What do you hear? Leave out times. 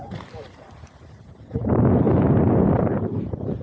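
Skis sliding and scraping over packed snow, with wind rushing over the camera microphone. The noise comes in several long surges with quieter dips between them, as each turn bites into the snow.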